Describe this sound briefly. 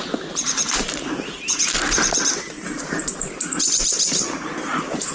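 Several songbirds singing: quick high trills and series of repeated chirping notes, one after another.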